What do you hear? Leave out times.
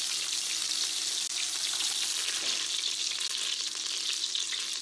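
Butter sizzling in the hot stainless inner pot of an Instant Pot: a steady frying hiss with fine crackling.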